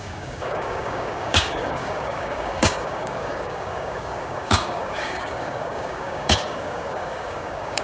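Four sharp single blows of an axe into wood, each a second and a half to two seconds apart, followed by two lighter knocks. A louder rustling noise starts near the end.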